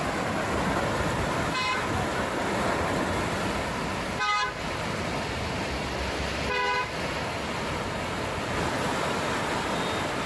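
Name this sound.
river water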